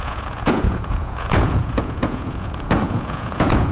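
Aerial firework shells bursting during a fireworks display: about five sharp booms in four seconds over a steady low rumble.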